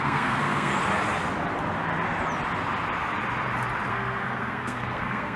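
Steady road traffic noise, an even rushing hiss with a low engine hum underneath.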